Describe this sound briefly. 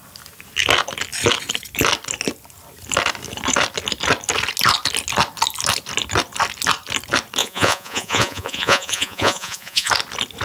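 Close-up chewing of raw spoon worm (gaebul), a dense run of crisp, wet crunching clicks.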